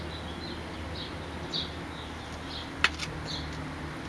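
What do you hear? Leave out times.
Wild birds singing outdoors: many short chirps and calls, over a steady low background rumble.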